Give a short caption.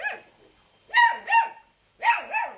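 Lurcher-cross puppy barking: short, high-pitched yapping barks, some in quick pairs and some single, with pauses between and a couple of fainter yips.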